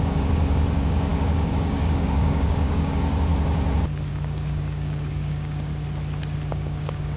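Sailing yacht's inboard engine running steadily under way. About halfway through, the sound cuts to a quieter steady hum with a few faint ticks.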